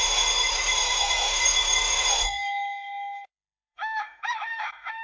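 Alarm clock ringing loudly for about two and a half seconds, then cut off suddenly, a couple of its tones dying away; about a second later a rooster crows.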